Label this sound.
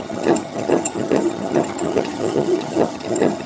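alternator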